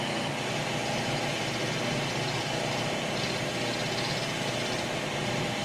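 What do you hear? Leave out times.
Vertical milling machine running, its 5/8-inch ball end mill cutting a groove in a bronze bicycle crank arm, fed back and forth as it ramps down into the metal.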